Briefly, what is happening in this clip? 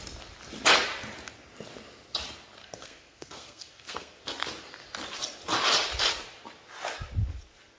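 Footsteps scuffing and crunching on the gritty dirt floor of a concrete tunnel, irregular and fairly quiet.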